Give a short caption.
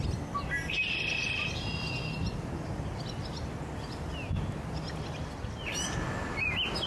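Birds chirping.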